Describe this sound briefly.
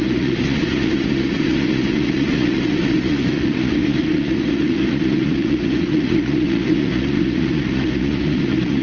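Steady cabin noise inside a Boeing 787-8 airliner taxiing: the engines at taxi power give a low, even drone with a steady hum.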